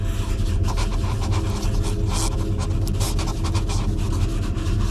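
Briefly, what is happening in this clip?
Low, steady droning ambience of a horror film's soundtrack: sustained low tones with a faint scratchy hiss over them.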